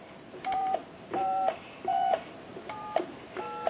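Touch-tone keypad fitted into a Stromberg-Carlson wooden crank wall telephone dialing a number. About six short two-note DTMF beeps, each about a third of a second long, come at a steady pace, each just after the click of a key press.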